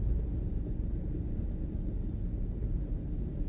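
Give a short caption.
Steady low rumble of a car driving at highway speed, its tyre and engine noise heard from inside the cabin.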